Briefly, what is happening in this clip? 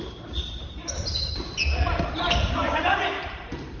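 A soft volleyball rally in a gymnasium: the ball is hit back and forth with repeated short slaps and thuds that echo in the hall. Players call out and talk throughout.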